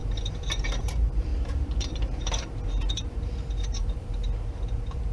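Scattered light clicks and metallic taps as hands and tools handle parts at the front of a truck's engine bay, irregular rather than rhythmic, over a low steady rumble.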